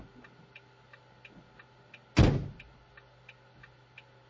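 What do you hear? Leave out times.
Steady low hum of the stopped truck's engine idling.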